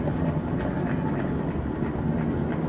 Bruxelles Airport (BRU), Belgium - on the carpets again
next day, coming back home, again with the trolley on the sliding carpets, same place, opposite direction (this time with the mic closer to the wheels)